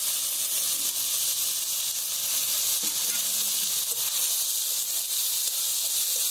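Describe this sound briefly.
Chopped onions sizzling in hot mustard oil with cumin seeds in an iron kadhai, a loud steady hiss as they start to fry.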